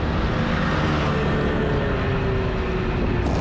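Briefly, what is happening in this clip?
Steady wind rumble on an action camera's microphone as a road bicycle is ridden at speed.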